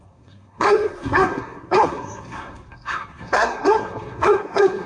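A dog barking repeatedly: about eight short, loud barks in quick succession, starting just under a second in.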